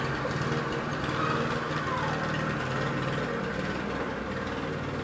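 Briggs & Stratton lawn mower engine running steadily. It sounds tired, and the uploader thinks it needs a service to run right.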